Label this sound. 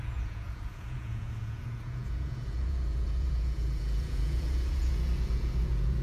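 rumble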